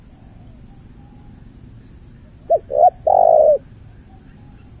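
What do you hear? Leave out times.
Spotted dove cooing.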